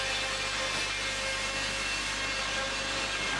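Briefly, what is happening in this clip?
Sawmill machinery running steadily: spinning saws and drive motors make a continuous loud noise with a few steady whining tones.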